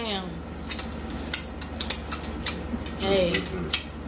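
A woman's wordless voice sliding down in pitch twice, once near the start and once near the end, over scattered light clicks and taps and a steady low hum.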